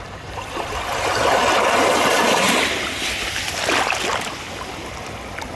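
Small sea waves washing onto the shore: a rush of water that builds from about a second in and peaks near the middle, then a smaller wash shortly after.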